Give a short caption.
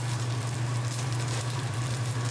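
Steak searing in a very hot cast iron skillet: a steady sizzle and crackle of the meat and fat in the pan, with a steady low hum underneath.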